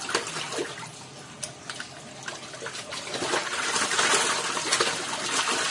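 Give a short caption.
Water trickling and splashing unevenly.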